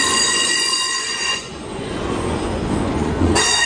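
Stainless-steel passenger cars rolling past, their wheels squealing on the rail in a high, steady ringing squeal. The squeal stops about one and a half seconds in and comes back near the end, over a rolling rumble.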